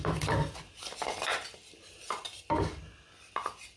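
Pre-cut wooden box side pieces clacking against each other and being set down on a board: several sharp knocks spread through, the loudest about half a second and one and a half seconds in.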